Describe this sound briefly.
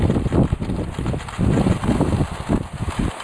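Skis and a dog-drawn pulka sled gliding over a packed snow trail.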